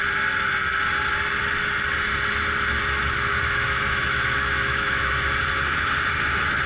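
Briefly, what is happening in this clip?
Snowmobile engine running steadily while riding over snow, its pitch wavering slightly with the throttle over a constant rushing noise.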